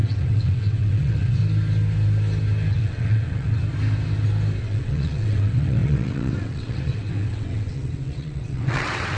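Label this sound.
motorcycle engine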